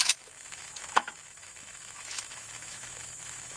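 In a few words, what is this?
duck call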